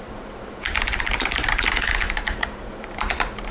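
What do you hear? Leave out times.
KBDfans KBD67 Lite 65% mechanical keyboard with clicky Kailh Box Jade switches being typed on fast, a dense run of sharp, crisp clicks.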